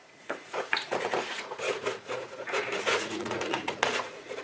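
Loose paper leaflets being leafed through and handled: crisp rustles and small flaps and taps, starting about half a second in.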